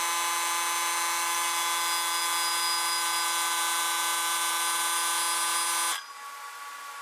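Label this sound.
buzz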